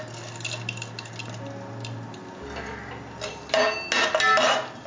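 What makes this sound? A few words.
frying spices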